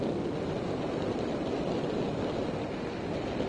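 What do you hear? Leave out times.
Wind rushing over the microphone of a camera on a motorcycle riding at road speed: a steady roar with no clear engine note.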